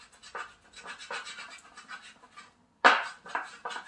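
Hand block plane shaving a hump of partly set Bondo body filler on a wooden board, a run of short scraping strokes. The strokes are faint at first, then louder from about three seconds in.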